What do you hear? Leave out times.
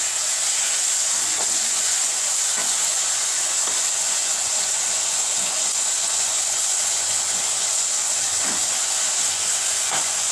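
Elephant apple pieces sizzling in oil in a nonstick pan while a spatula stirs them: a steady sizzle with scattered knocks and scrapes of the spatula against the pan.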